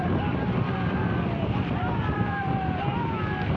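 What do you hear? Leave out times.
Motorcycle engines running steadily with wind rushing over the microphone, under many men's drawn-out shouts and yells that cheer on the racing horse carts.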